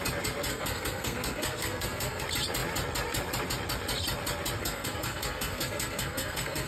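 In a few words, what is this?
noodle machine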